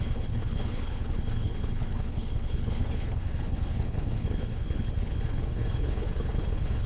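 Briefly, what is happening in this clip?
Bell 412 helicopter in steady flight, heard from inside the cabin: a loud, constant low rotor and engine drone with a thin, steady high whine over it.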